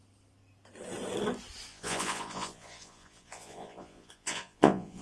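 An animal trotter rubbed back and forth on a rough stone, making gritty scraping in a few strokes as it is cleaned, followed by a sharp knock near the end.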